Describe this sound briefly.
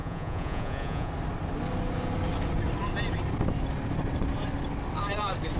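Steady road and engine noise inside a moving car's cabin: a continuous low rumble of tyres and engine at highway speed.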